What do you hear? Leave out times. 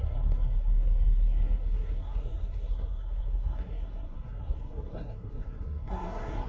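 Outdoor roadside ambience.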